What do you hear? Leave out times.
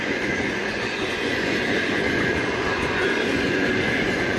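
Long passenger train's coaches rolling past at speed: a steady rumble and clatter of wheels on rail joints, with a thin high ringing from wheels and rails over it.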